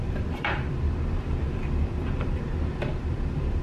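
A few light taps and clicks as pre-cut cookie dough rounds are set down on a metal cookie sheet: one sharper click under a second in, two fainter ones later, over a low steady hum.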